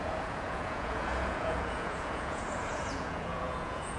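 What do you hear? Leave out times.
Steady city street noise: a continuous low rumble of traffic with no distinct events.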